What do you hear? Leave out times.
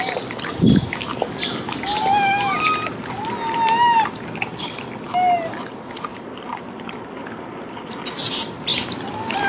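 Rhesus macaques calling.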